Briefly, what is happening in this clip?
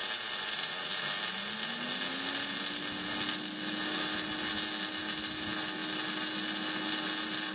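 MIG welding arc from a Parweld XTM 221Di inverter laying a fillet weld on steel with 1 mm wire under mixed shielding gas.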